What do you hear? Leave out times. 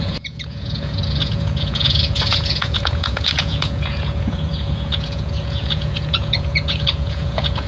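Spider monkey eating pasta bake by hand from a plastic pot: small clicks and smacks of eating and handling the pot.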